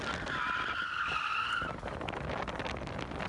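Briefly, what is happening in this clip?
Jaguar car driven hard over rough desert dirt: steady loud noise of engine and tyres on loose ground, with wind rushing over a microphone held out of the window.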